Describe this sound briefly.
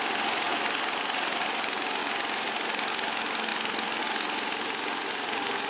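Cub Cadet 127 garden tractor's single-cylinder Kohler engine running steadily under load, driving its 48-inch mower deck through the grass.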